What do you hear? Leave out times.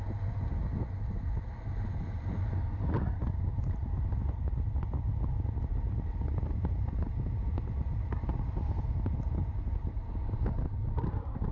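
Wind buffeting a bike-mounted action camera's microphone during a fast road-bike descent: a steady, loud, low rumble with many short knocks and rattles from the road surface.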